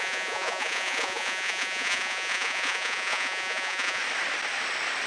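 Steady rushing jet noise of an aircraft in flight, with a faint high whine over it.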